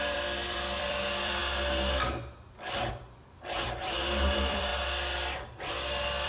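JMC iHSV57 100-watt servo motor spinning a Taig mill's 20 TPI leadscrew at about 4000 RPM, driving the table at 200 inches per minute: a steady multi-tone motor whine in runs of about two seconds, stopping and starting again after short pauses as the table changes direction. A sharp click comes about two seconds in.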